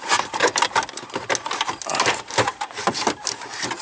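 Irregular plastic clicks, knocks and scraping as a JVC single-DIN car stereo in a plastic dash-kit bezel is pushed and wiggled into the dash opening. The bezel binds in the opening instead of sliding in.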